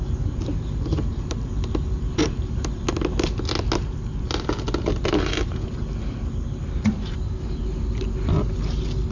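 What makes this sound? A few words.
knife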